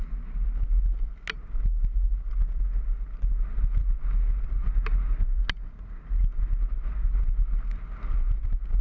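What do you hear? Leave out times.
Wind buffeting a helmet-mounted camera's microphone during a fast downhill mountain-bike descent, over steady tyre noise on a loose gravel track. Several sharp clacks stand out as the bike rattles over bumps.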